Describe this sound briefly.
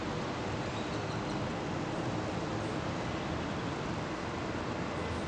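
Steady drone of distant city and freeway traffic, an even rumble with no single vehicle standing out.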